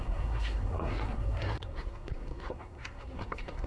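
Close-miked chewing and wet mouth sounds of a man eating mutton biryani by hand: a run of quick smacks and clicks as he chews.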